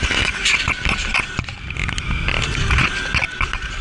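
Handling noise from a GoPro being set on a car dashboard: irregular clicks and knocks of the camera and its mount, over the low rumble of the car driving.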